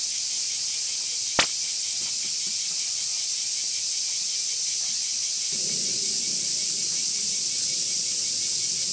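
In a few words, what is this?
insects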